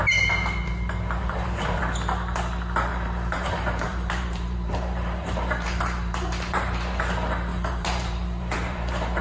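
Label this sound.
table tennis ball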